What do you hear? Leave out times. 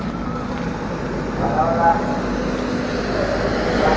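Road traffic on a wet street.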